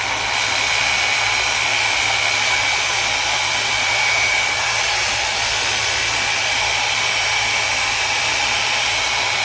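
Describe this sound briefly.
Electric hair clipper running steadily while cutting short hair around the back and side of the head, a continuous motor buzz with a thin steady whine.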